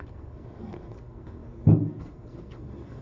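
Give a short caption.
Handling of acrylic paint supplies on a table.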